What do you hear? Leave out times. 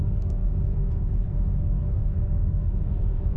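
Steady rumble of a moving coach bus heard from inside the passenger cabin: engine and road noise with a low, even hum and a couple of faint rattles.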